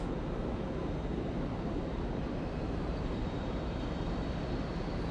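Steady rumbling ambience of a large train station hall: the low din of trains and echoing background noise under the roof, with a faint high whine coming in about halfway through.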